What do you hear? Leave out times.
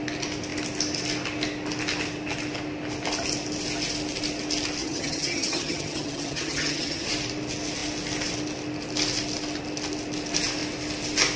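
Fingers tearing imitation crab sticks into shreds and dropping them into a steel bowl.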